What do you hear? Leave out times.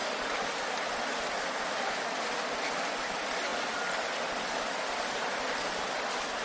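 A large congregation praying aloud all at once, many voices blending into a steady, even wash of sound with no single voice standing out.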